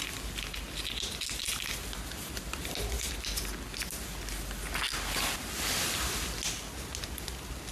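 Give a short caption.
Small plastic glitter-glue tubes being handled, uncapped and squeezed: an irregular string of sharp little plastic clicks and clacks with light rustling.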